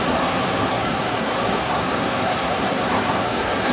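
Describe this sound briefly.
Steady air hiss and mechanical hum of a Gavioli-system street organ's wind supply running between tunes.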